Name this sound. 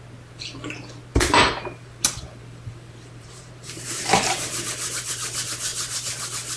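hand rubbing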